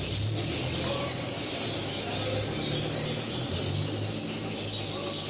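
Many small birds chirping continuously over the steady hiss of aquarium water and aeration.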